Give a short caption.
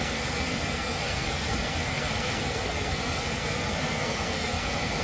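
Waterfall cascading over rocks: a steady, unbroken rush of falling white water.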